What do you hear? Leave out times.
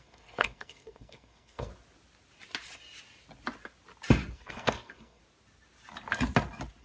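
Scattered clicks and knocks as the plastic housing and metal handlebar of a partly rebuilt Husqvarna 181 chainsaw are handled, turned over and set against the workbench.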